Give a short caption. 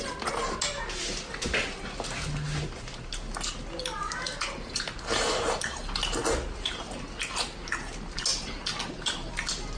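Close-up wet chewing, lip smacking and sucking while eating braised fatty pork knuckle, a steady run of short sticky clicks and smacks.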